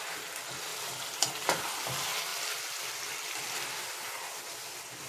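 Marinated chicken and onion-tomato masala sizzling in hot oil in a non-stick wok as it is stirred with a spatula, with a few short knocks of the spatula against the pan, two of them close together about a second in.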